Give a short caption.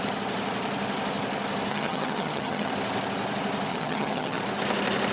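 20-head industrial embroidery machine running, its needles going in a rapid, even chatter over a steady hum.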